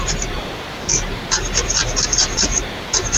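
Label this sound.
felting needle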